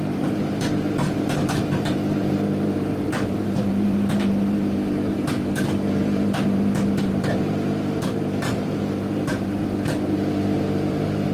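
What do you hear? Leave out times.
Sharp microwave oven running with a steady hum while popcorn pops inside it.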